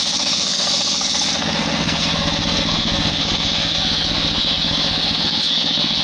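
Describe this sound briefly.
Large belt-driven circular saw blade on a sawmill bench, running steadily and cutting lengthwise through a coconut palm log, with the machine's drive running beneath.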